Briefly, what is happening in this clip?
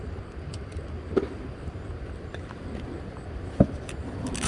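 A few sharp clicks and clinks of small hard objects being handled.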